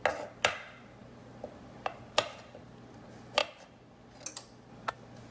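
Knife cutting baby cucumbers into cubes on a wooden cutting board: about eight sharp, unevenly spaced taps of the blade against the board.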